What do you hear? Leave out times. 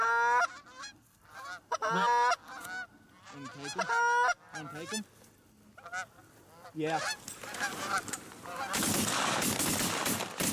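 Canada geese honking, one call after another in quick succession.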